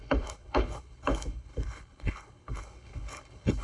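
Butter knife spreading soft butter across slices of white bread: a run of short scraping strokes, about two a second, the loudest in the first second and a half.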